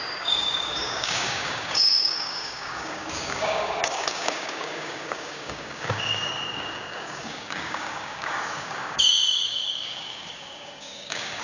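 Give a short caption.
Table tennis rally: a celluloid ball clicks repeatedly off bats and the table, with short high squeaks from sports shoes on the wooden gym floor.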